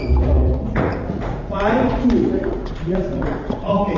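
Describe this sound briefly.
Table tennis balls clicking off bats and tables in rallies at several tables at once, over a hall full of voices.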